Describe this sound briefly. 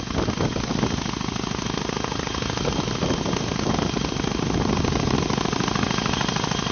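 CH-46E Sea Knight tandem-rotor helicopter hovering.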